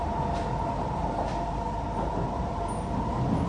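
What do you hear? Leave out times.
Interior running noise of a Kawasaki Heavy Industries & CSR Qingdao Sifang C151B metro train at speed.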